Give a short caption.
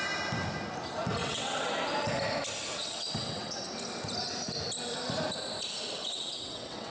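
Basketball game in an echoing gymnasium: the ball bouncing on the court, sneakers squeaking in short high chirps, and players' voices calling out throughout.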